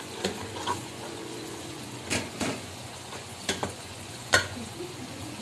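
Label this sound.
stirring pot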